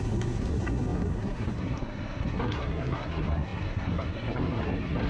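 Mountain bike descending a gravel trail at speed: wind rushing over the microphone, with the tyres rumbling over gravel and frequent short clicks and rattles.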